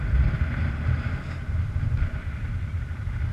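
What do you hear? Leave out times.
Wind rushing over the camera microphone of a paraglider in flight, a steady low rumble that swells and eases a little.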